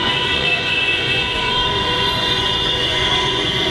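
Dense road traffic at a busy junction: a steady mass of car and motorcycle engines, with a long, steady high tone held over it that stops shortly before the end.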